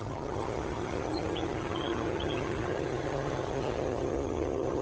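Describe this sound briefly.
Jet airliner on final approach, its engine drone growing gradually louder as it comes nearer, over a low rumble.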